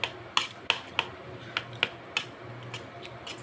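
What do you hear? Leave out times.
A spoon and fork clinking and scraping against a plate during eating, in short sharp clicks.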